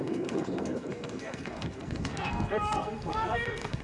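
Footballers shouting and calling to each other during play, with scattered sharp knocks from ball kicks and footfalls on the pitch.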